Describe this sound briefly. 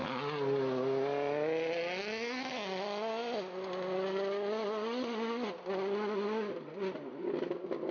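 Hyundai i20 Coupe WRC rally cars' turbocharged 1.6-litre four-cylinder engines revving hard through the bends, the pitch climbing and dropping sharply with each gear change.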